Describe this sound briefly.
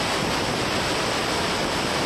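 Steady loud rush of wind and propeller noise picked up by the microphone of the onboard camera on an RC fixed-wing plane in flight, with a thin high steady whine under it.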